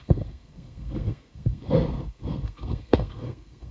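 Breathing close to the microphone, with a few sharp clicks and knocks from handling.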